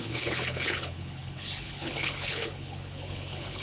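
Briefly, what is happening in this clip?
Milk squirting from a cow's teat into a plastic jug during hand milking.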